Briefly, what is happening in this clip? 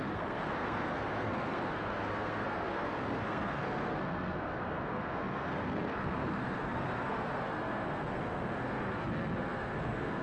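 Electric motor and propeller of a ParkZone F4U Corsair RC plane in flight, heard from its onboard camera: a steady low hum under loud wind rush on the microphone. The hum's pitch steps up and down.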